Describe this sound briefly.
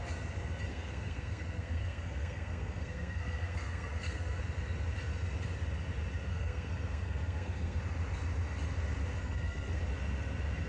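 Amtrak Superliner double-deck passenger cars rolling past, with a steady low wheel-on-rail rumble.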